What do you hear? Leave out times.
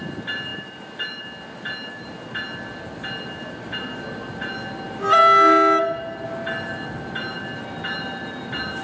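Grade-crossing warning bell ringing steadily while an NJ Transit Multilevel cab car sounds four horn blasts, the last the longest, as the train approaches the crossing.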